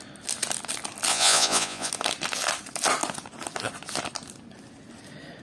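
Foil wrapper of a Pokémon trading card booster pack crinkling and tearing as it is pulled open by hand, in irregular crackles that die down about four and a half seconds in.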